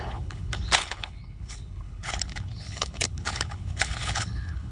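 Plastic toy train track pieces clicking and clattering against each other as they are picked up and handled: an irregular run of sharp clicks and clacks.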